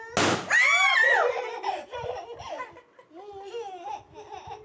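A balloon, blown up by mouth until it bursts, pops loudly about half a second in. Shrieks and laughter follow right after.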